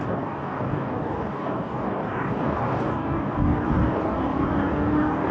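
Riding a motorcycle in city traffic: steady rush of wind and road noise with engine and traffic sound around. Past halfway an engine drone comes in and rises slightly in pitch.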